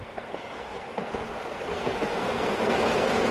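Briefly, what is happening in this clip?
EN57 electric multiple unit approaching and passing close by, its wheels clacking over rail joints.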